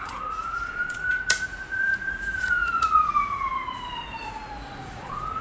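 Emergency-vehicle siren wailing: a single tone rising slowly, falling over about three seconds, and rising again near the end. Scattered light clicks of a trading card and its plastic holder being handled, one sharper about a second in.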